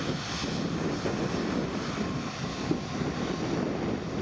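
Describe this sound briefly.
Twin Rolls-Royce BR710 turbofans of a Bombardier Global Express XRS business jet running steadily at taxi power while the jet turns onto the runway, a continuous jet noise that is heaviest in the low range.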